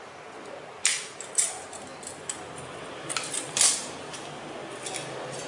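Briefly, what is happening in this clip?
Thin aluminium strips cut from a beer can being bent and handled, giving scattered light metallic clicks and crinkles.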